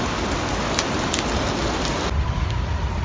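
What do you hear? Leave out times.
Heavy rain of big drops falling on a street, a dense steady hiss with a few sharper drop hits.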